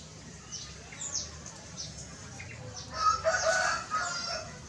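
A rooster crowing once, starting about two and a half seconds in, over many short, high, falling chirps of small birds.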